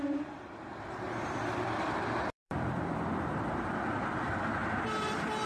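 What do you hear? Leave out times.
Lorry air horns blowing over steady motorway traffic.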